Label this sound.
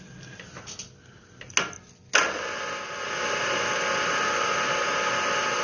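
milling machine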